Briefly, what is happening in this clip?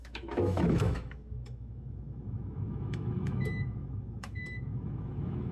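Chicken pieces set into an air fryer's basket with light clicks.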